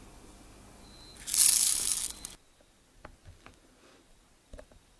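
Small round diamond-painting drills rattle out of a clear plastic storage pot in a rush lasting about a second. A few light clicks follow as single drills are pressed onto the sticky canvas.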